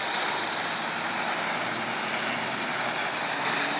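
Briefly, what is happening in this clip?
Fountain jet splashing steadily into a pool, an even rush of water, with a few faint clicks.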